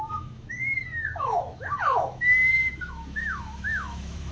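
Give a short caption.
Common hill myna giving a string of short sliding whistles that swoop up and down.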